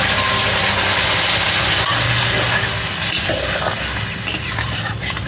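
Water poured into a hot kadai of frying masala, hissing and sizzling, the sizzle slowly fading as the water cools the pan. A metal spatula stirs the gravy, knocking against the pan three times.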